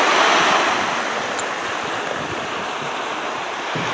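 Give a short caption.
Sea waves breaking and washing up the shore.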